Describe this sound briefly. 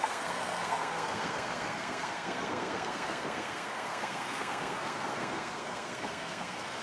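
Street traffic with a light-rail train running alongside: a steady wash of road noise over a low hum.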